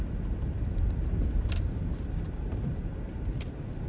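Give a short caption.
Road noise heard from inside a sedan's cabin as it drives over a rutted, packed-snow and ice road: a steady low rumble of tyres and suspension, with scattered sharp knocks and rattles as the car jolts over the ruts.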